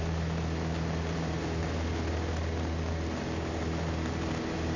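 Small plane's engine droning steadily in flight, a low even hum.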